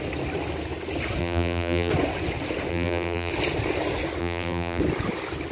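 Sea washing against the concrete blocks of a breakwater, with wind blowing across the microphone, steady throughout.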